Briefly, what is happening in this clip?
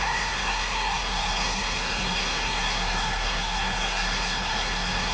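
1999 Toyota Camry's 2.2-litre four-cylinder engine idling steadily just after start-up, its new timing belt running in with the timing covers off and no alternator belt fitted.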